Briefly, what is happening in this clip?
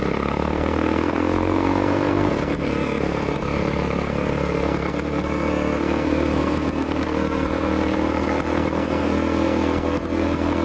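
Sport motorcycle engine running under way, its pitch climbing and falling with the throttle, with a few sudden drops and re-climbs, over steady wind noise.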